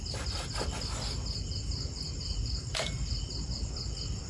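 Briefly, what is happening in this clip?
Crickets chirping in a steady high trill that pauses now and then, with a few sharp knocks of a knife blade meeting a wooden chopping block as raw beef is sliced.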